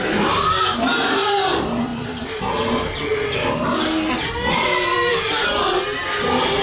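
Pigs in farrowing pens calling: many overlapping grunts and squeals that rise and fall in pitch, without pause.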